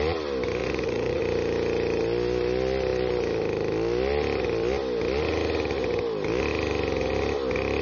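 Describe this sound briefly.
Stihl 070 two-stroke chainsaw ripping lengthwise along a large pine log under full load.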